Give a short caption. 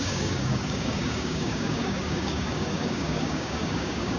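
Steady ballpark background noise: a constant low hum with faint, indistinct voices.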